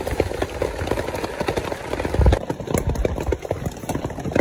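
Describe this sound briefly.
Heavy rain drumming on a tent and the plastic tarpaulin stretched over it, heard from inside: a dense, irregular patter of drops that never lets up.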